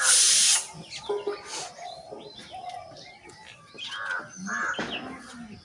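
A short hissing rustle in the first second, then faint scattered bird chirps in the background.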